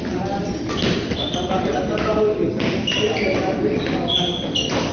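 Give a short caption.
Badminton rally.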